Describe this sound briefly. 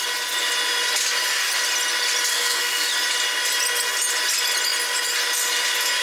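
Rotary milking parlour machinery running.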